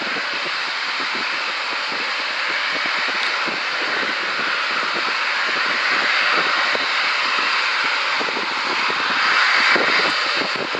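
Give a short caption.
Boeing 777-300ER's twin GE90 turbofan engines at take-off thrust as the airliner lifts off and climbs away: a continuous jet roar that swells and eases slowly.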